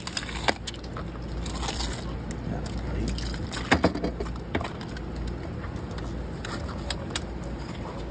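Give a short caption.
Knife cutting and scraping through triggerfish flesh and skin, with scattered sharp clicks and knocks of the blade and fish against the cleaning table, over a steady low rumble.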